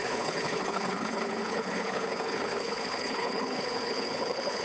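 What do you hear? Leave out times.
Metal lathe running with a twist drill in the tailstock boring into a spinning roller, enlarging its 12 mm centre hole.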